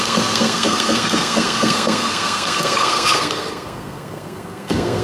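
Jura automatic coffee machine running, a steady mechanical whirr with a fine rattle, partway through making a latte macchiato. It dies away about three and a half seconds in, and after a short lull the machine starts up again near the end.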